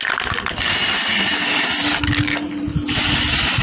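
Aerosol spray paint can hissing in two bursts, with a short break in the middle. A quick run of clicks comes at the very start.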